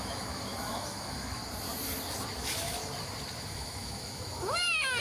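A kitten mewing once, about four and a half seconds in: a high mew that rises then falls, lasting about a second.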